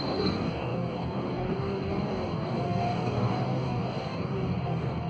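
Scania DC09 five-cylinder diesel of a city bus, heard from inside the passenger cabin as the bus pulls away from a stop. The engine note rises about two seconds in as it accelerates.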